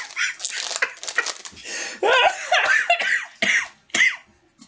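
A man laughing hard in high, wavering bursts, broken by short breaths, with the rustle and flick of trading cards being handled in between.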